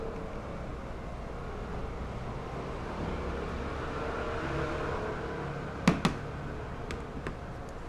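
A flat scraper slides under a hardened sugar painting to lift it off a galvanized metal plate, giving a scraping hiss, with two sharp clicks close together about five and a half seconds in and a few fainter ticks after, over a steady background noise.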